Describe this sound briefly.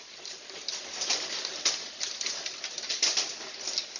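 Hail and heavy rain coming down, a dense, irregular patter of sharp ticks and taps over a steady hiss, heard from indoors through the window pane.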